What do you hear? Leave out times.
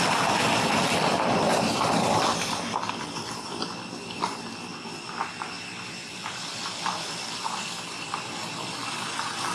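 Rustling, scratching and scattered sharp clicks as young macaques clamber on a tree and handle and bite dry sticks, over a faint steady high tone.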